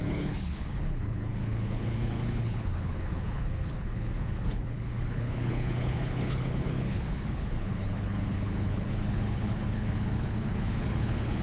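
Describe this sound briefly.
Subaru boxer engine and road noise heard from inside the moving car's cabin: a steady low engine drone that shifts in pitch a few times as the car drives, with a few faint, short high clicks.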